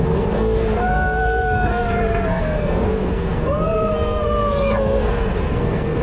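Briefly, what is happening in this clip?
A Polaris RZR 1000cc side-by-side running under way across sand dunes, its engine note shifting up and down with the throttle.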